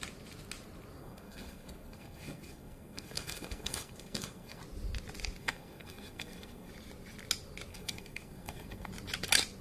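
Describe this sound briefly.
Plarail plastic toy-train parts being handled: scattered light clicks and clatter of hard plastic pieces, with a few sharper knocks and some crinkling of a plastic bag.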